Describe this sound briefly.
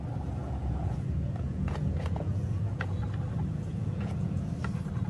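A steady low rumble, with scattered light clicks and taps of a spatula spreading whipped cream on a cake and knocking against the turntable and bowl.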